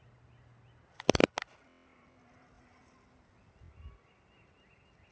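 A bumblebee buzzing with a low steady hum that stops, followed about a second in by a quick cluster of sharp knocks, the loudest sound, and later a dull low thump. Faint bird chirps run underneath.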